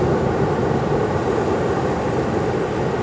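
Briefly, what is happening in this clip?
Surf breaking on a sandy beach.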